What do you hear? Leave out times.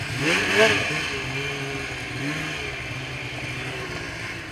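Polaris Switchback Assault 144 snowmobile's two-stroke engine with a Bikeman Velocity Trail Can exhaust, running under throttle.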